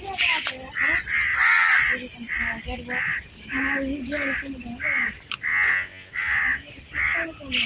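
Birds cawing faintly and repeatedly, short harsh calls about two a second, over a steady high-pitched hiss.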